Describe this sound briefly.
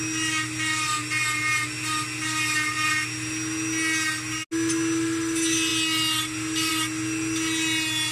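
Dremel rotary tool running at a steady high speed, its whine holding one pitch.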